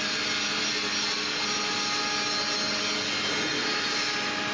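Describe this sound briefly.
Small 5-axis CNC router carving a bust: the spindle runs at a steady pitch while the cutter works the rotating workpiece, a continuous cutting noise with no breaks.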